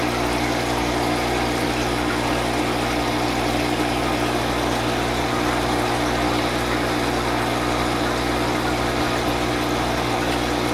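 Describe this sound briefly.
Steady hum of an aquarium air pump with constant bubbling from the air-driven filter tube in the tank.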